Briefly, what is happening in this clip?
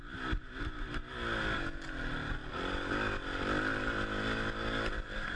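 Yamaha WR450F dirt bike's single-cylinder four-stroke engine, heard from the handlebars, revving up and falling back again and again as it is ridden hard through the gears over a rough dirt track.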